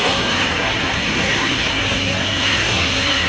Strassenmusik aus einer Seitengasse, orchestriert von einem Handwerker. Gegen Ende fragt mich ein Autofahrer, der mehrmals beim aus, oder ausladen die Autotür krachen läst, ob er meine Tonaufnahme störe. (Bin nicht mehr sicher ob der Aufnahmeort korrekt ist.)
Salzburg, Austria, 17 April 2007